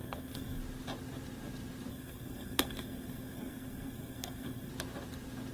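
Pen writing on a paper journal page: faint ticks and taps of the pen nib, with one sharper click about two and a half seconds in.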